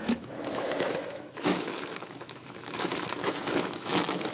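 Plastic packaging crinkling and rustling, with small irregular crackles and clicks, as hands rummage in a cardboard box of packed yarn skeins.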